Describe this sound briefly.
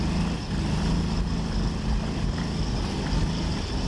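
Off-road buggy engine running while driving over rough ground, its note rising and falling with the throttle.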